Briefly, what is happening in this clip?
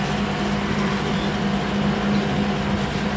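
A steady machine hum: a constant low drone with an even rumble under it, unchanging throughout.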